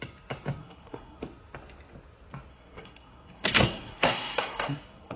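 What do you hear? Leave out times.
Irregular clicks and knocks of hard objects being handled.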